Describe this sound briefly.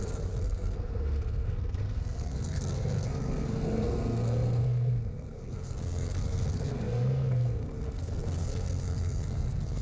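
Suzuki DR650 single-cylinder dual-sport motorcycle engine pulling away and running along a dirt road, with rushing noise over the engine.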